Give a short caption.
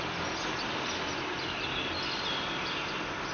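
Town ambience.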